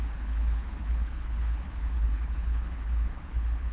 while windows are open, Maribor, Slovenia - bamboos, curtain, paper
bamboos, curtain and japanese paper, moved by wind, night traffic ambiance, passersby